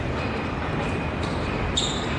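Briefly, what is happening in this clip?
Outdoor tennis court ambience: a steady background hum.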